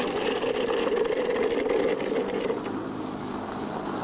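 Small motor scooter engine running, its note dropping and settling lower about three seconds in.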